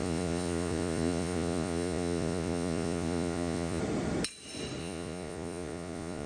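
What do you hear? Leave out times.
A steady rushing from the running forge.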